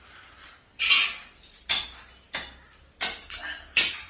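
Thin metal false-ceiling channel strips clinking and rattling as they are handled: about five sharp metallic clinks, a little over half a second apart, starting about a second in.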